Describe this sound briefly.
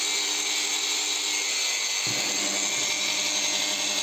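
Pro-Craft angle grinder running free with no load, an abrasive disc spinning on its spindle.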